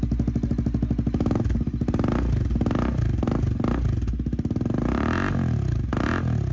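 Bajaj Pulsar NS400's single-cylinder engine running through an aftermarket Akrapovič-style slip-on muffler: it idles with a steady beat, then from about one and a half seconds in is revved in several quick throttle blips, the pitch rising and falling each time.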